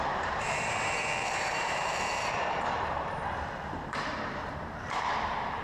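Ice-hockey skate blades scraping across the ice in a hissing scrape lasting about two seconds, with a sharp knock at the start and three more near the end.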